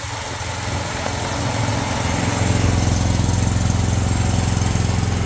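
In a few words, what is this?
excavator engine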